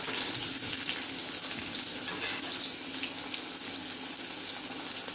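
Masala-coated potato pieces deep-frying in hot oil in a kadai: a steady sizzle with many tiny crackles.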